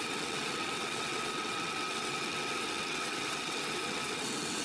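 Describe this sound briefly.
F-35A Lightning II's F135 turbofan engine idling on the ground with a steady high whine over a rushing roar; the engine is kept running while the jet takes on fuel in a hot pit refueling.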